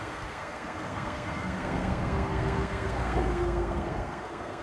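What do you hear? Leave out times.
Highway traffic passing close by.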